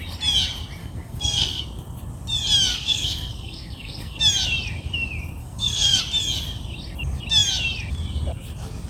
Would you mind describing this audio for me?
Sound effects > Animals
Recorded this blue jay in my back yard with a Samsung Galaxy S23+ using the mobile app WaveEditor and finessed with Adobe Audition.
birdsounds, songbirds, bluejay, backyard, birdsongs, alabama, nature, birds